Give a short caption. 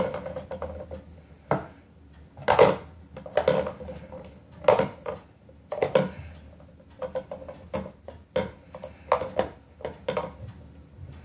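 Kittens batting the balls round a plastic ball-track cat toy: the balls rattle and clatter around the plastic track in irregular bursts, with sharp clicks of paws striking the plastic.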